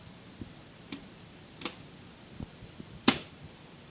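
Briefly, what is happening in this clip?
Plastic frisbee clacking against a tiled floor as a boxer paws at it.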